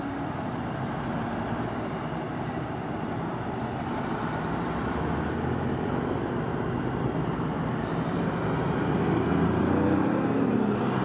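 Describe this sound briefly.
Diesel dump truck pulling away.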